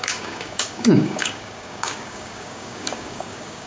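A few sharp clicks as an e-cigarette device with a rebuildable dripping atomizer is handled and fired for a test puff, with a short sound falling in pitch just after a second in as the loudest moment. A faint high hiss follows from about two seconds in.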